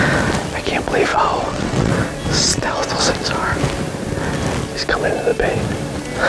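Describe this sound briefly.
A man whispering in short, hushed phrases.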